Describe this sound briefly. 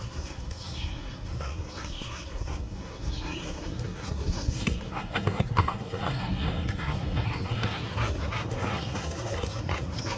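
Footsteps and rustling on a dirt forest trail, with a dog panting close by and many small scuffs and clicks.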